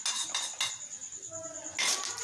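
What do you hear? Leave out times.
Metal kitchenware clinking.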